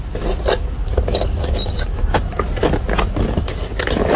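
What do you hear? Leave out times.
Zip on a fabric tool carry bag being tugged and pulled open in short scratchy runs, with rustling of the bag's fabric as it is handled.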